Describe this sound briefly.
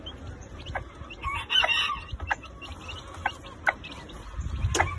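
Chickens clucking in many short, sharp calls scattered throughout, with a rooster crowing.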